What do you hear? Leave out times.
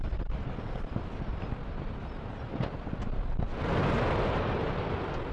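Explosive volcanic eruption.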